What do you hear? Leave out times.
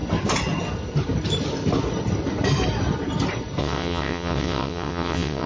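Steel wheels of an Indian Railways passenger coach clattering over rail joints and points as the train rolls slowly into the station, heard from on board. Irregular sharp metallic clanks, some ringing briefly, sound over a steady running rumble.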